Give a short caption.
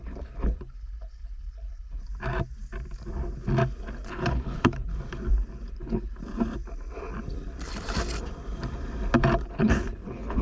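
Muffled underwater noise picked up by a diving camera as a freediver swims.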